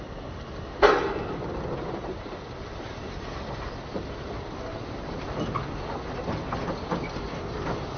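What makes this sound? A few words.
steam locomotive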